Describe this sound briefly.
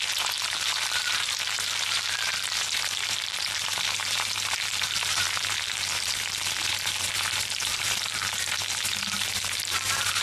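Green chillies, garlic and ginger frying in hot oil in a kadai: a steady, dense sizzle full of fine crackles and pops.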